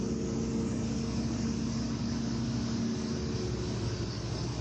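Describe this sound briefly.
Cummins ISL diesel engine of a 2006 New Flyer D40LF transit bus running, heard from inside the bus.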